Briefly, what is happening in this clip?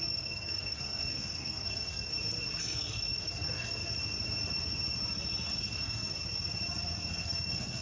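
Steady high-pitched insect drone, one continuous whine that never breaks, over a low steady rumble.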